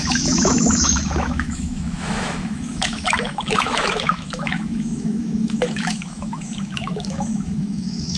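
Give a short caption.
Light water sounds and scattered small knocks of gear and paddle against a kayak hull, over a steady low hum.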